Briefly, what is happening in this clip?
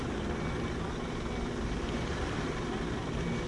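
A truck's engine running steadily while its reversing alarm sounds a repeated high beep.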